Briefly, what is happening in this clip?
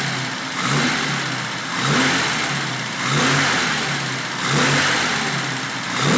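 A Mini's 1293cc A-series four-cylinder engine idling steadily.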